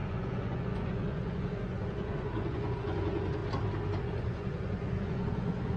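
Diesel farm tractor engine running steadily under load while it pulls a rear rotary cutter through grass and brush, with a few faint ticks in the middle.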